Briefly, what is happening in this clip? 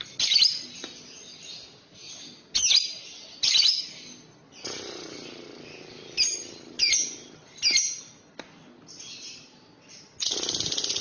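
Lovebird calling: sharp short chirps.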